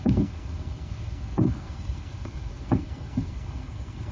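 Four dull wooden knocks on the hull of a small rowed boat, spaced about a second and a half apart, the first the loudest and the last a soft one just after the third.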